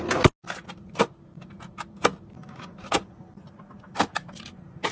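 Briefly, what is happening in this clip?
Irregular clicks, taps and light knocks of packaged snacks, drink bottles and eggs being set into clear plastic organizer bins and trays, coming in busy clusters with quieter gaps.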